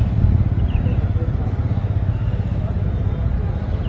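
An engine running steadily with a low, evenly pulsing rumble.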